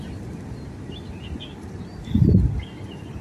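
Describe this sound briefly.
Small birds chirping on and off in trees, with a few short low rumbling bumps on the microphone.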